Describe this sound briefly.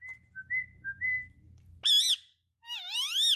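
Indian ringneck parakeet calling.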